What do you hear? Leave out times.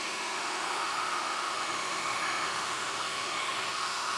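Small Babyliss travel hair dryer running steadily, a continuous rush of air over a steady motor hum, blowing out wet acrylic paint.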